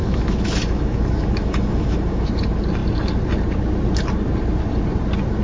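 Someone biting into and chewing a crispy tortilla Mexican pizza, a few faint crunches scattered through the chewing, over a steady low hum inside a car cabin.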